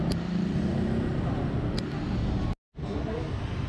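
Busy city street traffic, vehicles passing with voices mixed in. The sound cuts out completely for a split second about two and a half seconds in.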